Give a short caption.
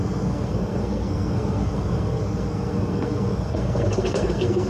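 Vegetable juice poured from a plastic juicer pitcher into a large jug.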